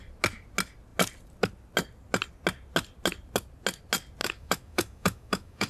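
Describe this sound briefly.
Hatchet chopping into a split stick of wood, shaving kindling curls from it.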